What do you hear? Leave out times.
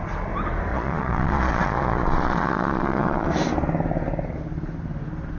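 A motor vehicle driving past.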